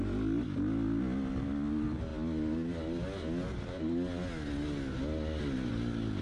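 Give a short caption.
Motocross dirt bike engine, heard up close from the rider, revving up and dropping off again and again as the bike accelerates and backs off around the track.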